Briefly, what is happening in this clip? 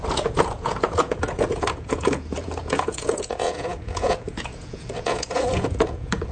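A wiring harness and its plastic connectors being fed and pulled through a motorcycle's plastic tail section: a dense run of irregular clicks, rattles and scrapes of wire and connectors against the plastic bodywork.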